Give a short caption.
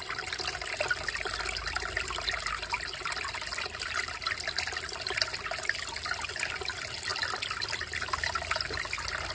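Shallow, slow-moving creek trickling and babbling over rocks in a steady, even flow.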